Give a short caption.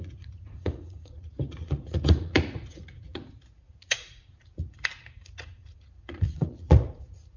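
Parts of a cordless impact driver being handled: irregular clicks, knocks and short scrapes of plastic and metal as the motor, gearbox and hammer assembly is worked loose from the opened plastic housing, with a few sharper knocks.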